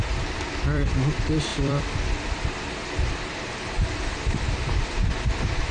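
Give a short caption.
Handling noise of test leads and alligator clips being fitted onto an automotive horn relay on a wooden desktop: scattered low thumps and rustles over a faint steady hum.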